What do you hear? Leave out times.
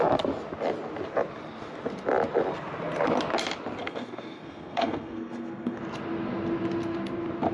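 Clicks and knocks of a plastic helm dashboard mount and screws being handled.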